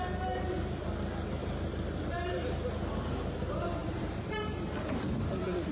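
An ambulance van's engine idles close by with a steady low hum, with people's voices around it.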